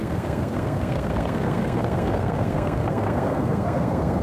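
Steady rush of wind buffeting the microphone, with a vehicle running underneath it while travelling along the road.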